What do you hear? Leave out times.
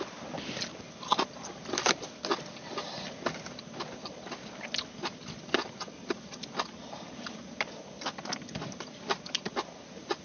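People eating rice and fish by hand: many small clicks and taps of food being picked up and chewed, over a steady low background noise.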